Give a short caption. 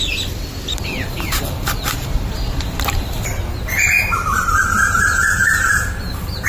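Chickens calling.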